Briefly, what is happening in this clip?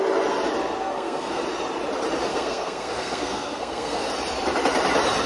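Amtrak passenger train of bilevel Superliner cars passing at speed: a steady rushing noise of wheels on rails with clickety-clack. The tail of its horn dies away in the first moment.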